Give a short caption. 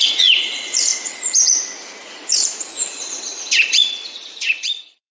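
Wild birds calling.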